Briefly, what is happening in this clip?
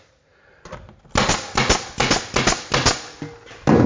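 DeWALT pneumatic nailer firing nails through a door jamb into the wood framing.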